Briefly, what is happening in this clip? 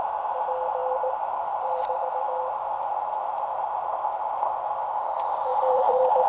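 Shortwave receiver audio of a Morse code (CW) signal: a thin tone of about 500 Hz keyed in dits and dahs, sitting weakly under a steady hiss of band noise.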